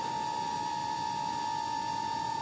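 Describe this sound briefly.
Brushless motors and propellers of a 3-inch FPV racing drone in flight, heard through the camera on the drone: a loud, steady high whine with overtones over a rushing hiss. The pitch shifts slightly a few times.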